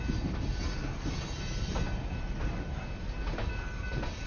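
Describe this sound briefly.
Slow freight train of tank cars rolling past: a steady rumble of steel wheels on rail, with irregular clicks and clunks as the wheels cross rail joints.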